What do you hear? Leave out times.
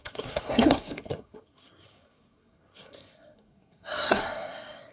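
Cardboard perfume box being opened and the bottle drawn out of its insert: scraping, tearing packaging sounds.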